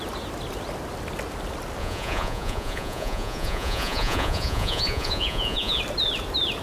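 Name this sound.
bird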